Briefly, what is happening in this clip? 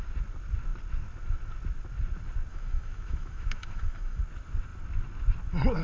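Wind buffeting an action camera's microphone on a moving Specialized Stumpjumper mountain bike, over a steady low rumble from the tyres on asphalt.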